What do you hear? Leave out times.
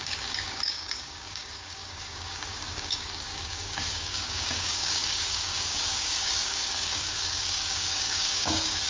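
Onion, tomato and green chilli masala sizzling in an oiled pan as a prepared paste is tipped in and stirred with a steel ladle.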